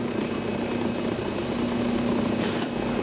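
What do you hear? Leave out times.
Industrial sheet laminator running with printed sheets feeding through.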